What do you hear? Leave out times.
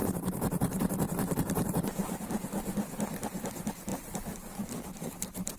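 Long fingernails scratching fast and hard on a microphone's foam sponge cover, heard right at the capsule as dense, rapid scratching with a strong low rumble.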